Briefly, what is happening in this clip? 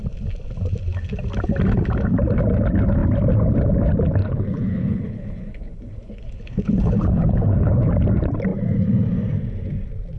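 Scuba diver breathing through a regulator, heard underwater.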